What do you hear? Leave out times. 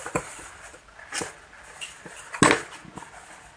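A metal tool knocking against a Yamaha V80 engine's crankcase: a few light taps.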